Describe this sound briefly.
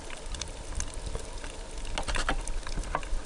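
Water sloshing and rumbling against a camera held underwater.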